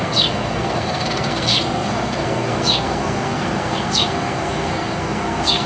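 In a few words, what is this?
bird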